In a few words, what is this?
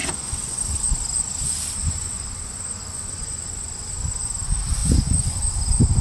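insects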